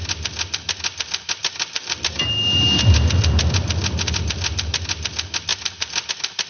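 Rapid typewriter key clatter, about nine strokes a second, over a low bass beat, with a bell ding about two and a half seconds in.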